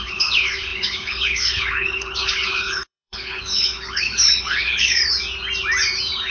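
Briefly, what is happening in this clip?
A chorus of small birds chirping and twittering densely over a faint steady hum.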